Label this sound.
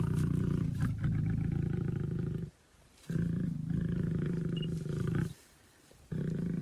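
lion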